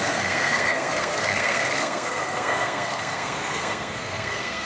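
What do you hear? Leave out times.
Homemade gas-turbine jet engine built from a truck turbocharger, running steadily: a high whine over a jet roar.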